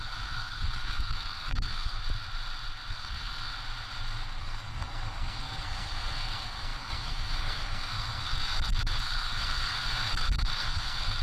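Wind buffeting the helmet-camera microphone on a fast mountain-bike descent of a 2015 Intense Tracer 275A, over tyres on loose dirt and a steady high-pitched buzz from the rear hub freewheeling while coasting, which grows and fades. A sharp knock from the bike sounds once, about a second in.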